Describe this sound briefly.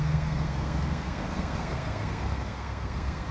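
Steady road traffic.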